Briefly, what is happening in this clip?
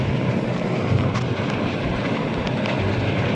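Passenger train running at speed, heard from beside an open carriage window: a steady rumble of wheels on rail mixed with rushing air, with faint clicks throughout.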